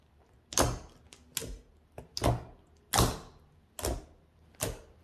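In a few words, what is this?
slime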